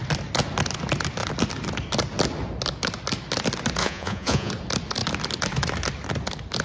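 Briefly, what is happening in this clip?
Dancers' shoes tapping and stamping on a wooden stage floor in a rapid, continuous run of taps and thuds.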